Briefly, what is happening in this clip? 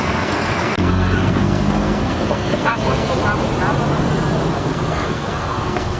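Road traffic.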